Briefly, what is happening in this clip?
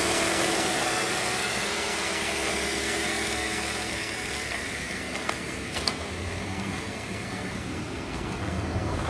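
2019 Toyota Corolla LE's four-cylinder engine idling steadily with the hood open.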